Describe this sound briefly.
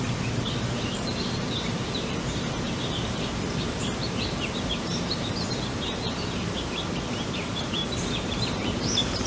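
Outdoor yard ambience: a steady low rumble with birds chirping in the background and a faint high chirp repeating evenly.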